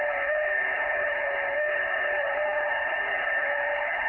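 HF radio receiver audio: a steady band-limited hiss that cuts off above about 3 kHz, with several steady whistling tones from signals in the passband.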